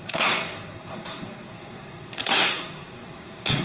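Three sharp clicks or knocks, the first two about two seconds apart and the third about a second later, each dying away in an echo of a large, hard-walled empty room.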